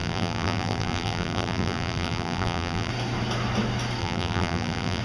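Cat lapping water from the open neck of a plastic water dispenser jug: a run of small, rhythmic wet ticks, over a steady low hum.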